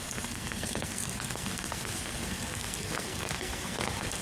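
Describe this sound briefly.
Light rain pattering: a steady hiss with scattered, irregular sharp drop ticks.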